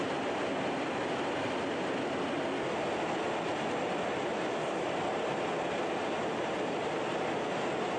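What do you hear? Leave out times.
Steady noise of a C-17 Globemaster III's four turbofan engines and airflow in flight.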